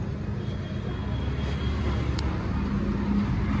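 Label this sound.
motorcycle starter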